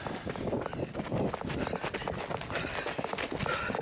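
Running footsteps on a dirt trail: quick, even strides of about three a second, starting about a second in.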